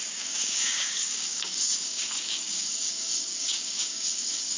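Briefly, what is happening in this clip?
Dry straw and coconut coir fibre rustling and crackling as the fibre is pulled apart and spread over the straw by hand.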